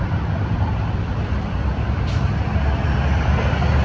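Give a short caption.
City street traffic.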